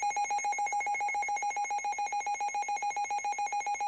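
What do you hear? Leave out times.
Weather alert radio sounding a severe thunderstorm warning alarm.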